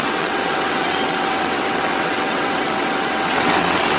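Mazak Quick Turn Nexus 200 II CNC lathe running: a steady machine hum with two steady tones over a hiss, turning a little brighter near the end.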